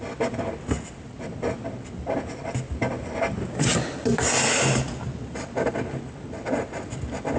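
Handwriting on paper: faint, short scratching strokes of the writing tip. A little past three and a half seconds in comes a louder hiss of about half a second.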